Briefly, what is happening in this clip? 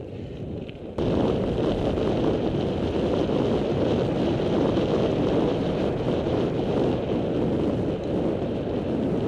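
Mountain bike riding over a rough dirt track: a dense rushing of tyres on gravel, with the bike's rattle and wind on the headcam microphone.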